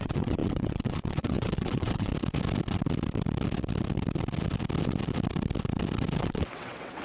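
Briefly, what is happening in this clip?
Rushing floodwater with wind buffeting the microphone, a loud, steady rush heaviest in the low end.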